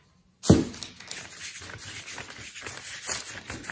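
A hand spreading white glue over a large sheet of paper: after a moment of silence, a sudden thump about a second in, then the palm rubbing and smearing across the wet, glue-coated paper.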